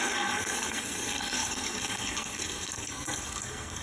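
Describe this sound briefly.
Kohler Wellworth PL tank toilet flushing after its chrome lever is pressed.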